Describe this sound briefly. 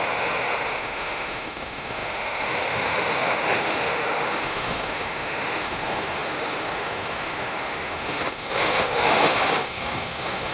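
Acetylene torch flame hissing steadily while it heats the wheel bearing's mounting flange on the drum-brake backing plate.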